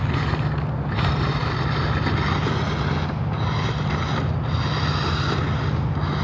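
New Bright 1:8 RC Jeep Wrangler's electric motor and gearbox whining as the truck drives over snow. The whine breaks off briefly several times as the throttle is let off and picked up again.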